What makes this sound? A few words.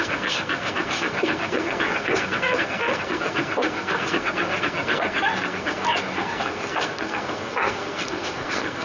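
dog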